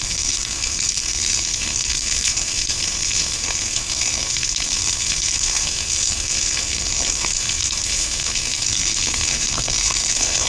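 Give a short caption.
Underwater reef sound picked up by the camera: a dense, steady crackle of countless tiny clicks over a hiss, typical of snapping shrimp on a coral reef.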